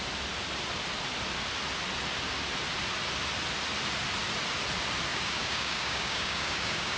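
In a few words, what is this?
waterfall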